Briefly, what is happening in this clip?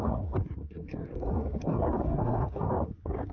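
Wind blowing across the microphone in uneven gusts, a low noise that swells and drops.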